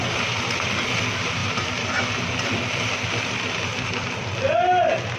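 Sliced okra sizzling in hot oil in a steel kadai, a steady hiss, with a metal spatula now and then scraping and tapping the pan as it is stirred. About four and a half seconds in comes a brief pitched sound that rises and then falls, the loudest thing heard.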